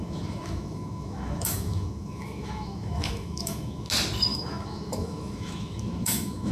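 A steel spoon clinking and scraping against a ceramic plate as it cuts through a soft custard pudding: several sharp clicks, the loudest about three and a half seconds in.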